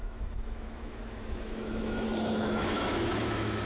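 A school bus driving past: steady engine hum and road noise that swells and brightens in the second half as it passes close.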